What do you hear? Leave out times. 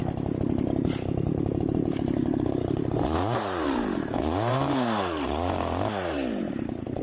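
Two-stroke petrol chainsaw cutting through a dry fallen log, the engine revving up and dropping back again and again as the chain bites into the wood and eases off.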